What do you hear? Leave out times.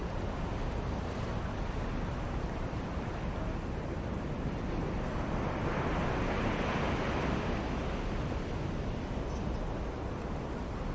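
Distant ocean surf washing onto a beach.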